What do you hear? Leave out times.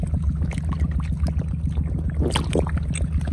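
Shallow muddy water trickling and running along a ditch.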